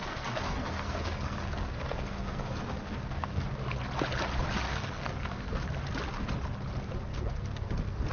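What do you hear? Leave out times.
Rushing, washing water that swells in several surges, over a low steady hum.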